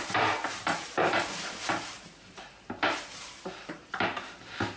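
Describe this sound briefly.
Gloved hand kneading a grated hard-boiled egg and cheese mass in a glass bowl: irregular squishing and plastic-glove crinkling, with the hand and mixture brushing the glass.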